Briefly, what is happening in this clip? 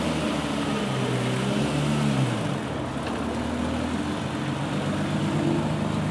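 Vehicle engines pulling away one after another.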